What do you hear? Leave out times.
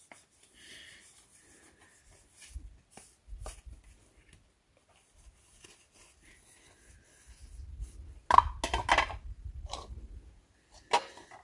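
Hand-washing dishes.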